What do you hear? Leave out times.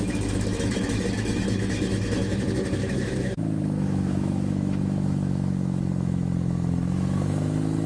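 Chevrolet Chevelle SS convertible's V8 rumbling as it drives past.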